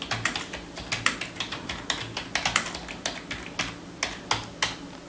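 Computer keyboard typing: a quick, irregular run of faint key clicks.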